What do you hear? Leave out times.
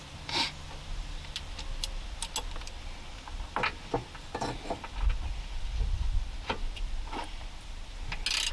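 Metal hand tools and bolts clinking and knocking at irregular intervals.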